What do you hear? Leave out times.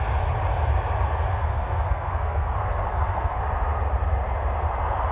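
Twin jet engines of an Airbus A319 at take-off power during the take-off roll: a steady jet noise with a deep rumble underneath, the top end thinning slightly as the aircraft moves away down the runway.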